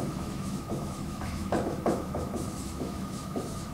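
Dry-erase marker writing on a whiteboard: a run of short, irregular strokes as the letters are drawn.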